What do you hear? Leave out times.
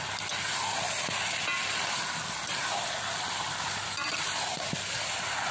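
Chicken pieces sizzling in hot oil and masala in a kadai, with a metal spatula stirring and knocking against the pan now and then.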